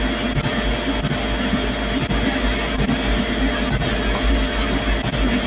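Computer mouse clicking, faint, about once a second, each click a quick pair of ticks from press and release, over a low electrical hum.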